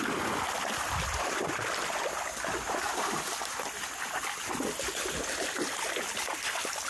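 A Labrador retriever splashing through a shallow creek, water sloshing with each stride; the biggest splash is right at the start, then irregular lighter splashes as it wades on.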